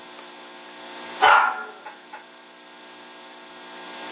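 A dog barks once, short and sharp, about one and a half seconds in, and barks again right at the end, over a steady faint hum.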